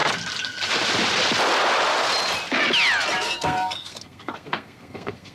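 A pistol shot inside a wooden boathouse, the bullet going through a mirror: a sharp crack, then the mirror glass shattering and crashing down for about two seconds, followed by scattered clinks of falling pieces.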